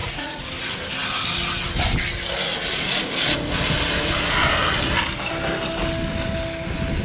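Long-handled deck brush scrubbing a sailboat's wet deck, over a steady low rumble.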